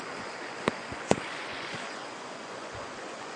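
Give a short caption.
Steady flowing of a shallow stream, with a few brief sharp clicks scattered through it.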